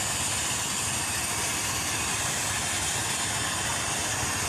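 Diesel-electric locomotive idling at the head of a standing passenger train: a loud, steady low engine rumble under a broad hiss.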